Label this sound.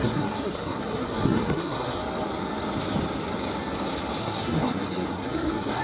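ship engine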